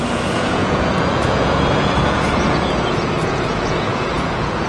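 Steady, loud engine-like rushing noise, like a vehicle or aircraft running, with no clear rhythm or change.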